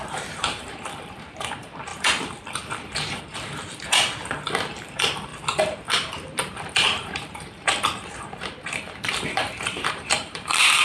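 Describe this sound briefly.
Close-up chewing and mouth sounds of people eating rice by hand, with crunching of fried crackers (kerupuk) and fingers picking rice off a wooden board. There are many short clicks and crunches.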